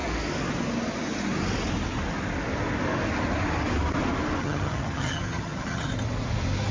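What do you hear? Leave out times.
Street traffic noise, with cars passing in several slow swells of sound.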